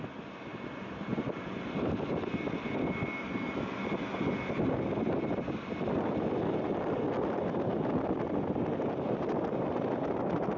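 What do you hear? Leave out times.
Distant aircraft on approach.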